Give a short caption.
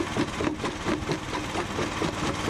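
Homemade jaw crusher chewing up a chunk of concrete, its small engine running steadily under the rapid, rhythmic crunching and grinding of the jaws as the block is broken down into gravel.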